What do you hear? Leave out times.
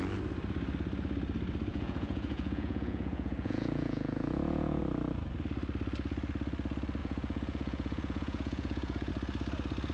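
Husqvarna dirt bike engine heard from the rider's onboard camera, revving up and down repeatedly as it is ridden round the motocross track.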